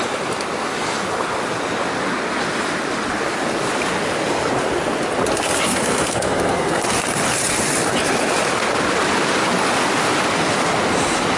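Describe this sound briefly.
Sea surf breaking and washing around a rocky shore, a steady rush of water.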